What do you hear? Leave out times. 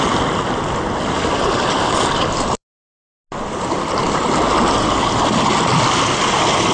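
Sea swell washing and swirling over a rock ledge, a steady rush of surf and foaming water.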